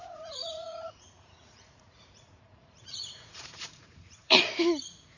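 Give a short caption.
Backyard hens' chirps and short gliding calls, scattered and sped up, so higher-pitched than normal.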